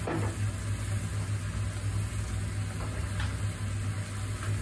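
Tomato and spice mixture simmering with a soft sizzle in a frying pan over a steady low hum, with a sharp knock about a quarter second in and a fainter tap about three and a half seconds in.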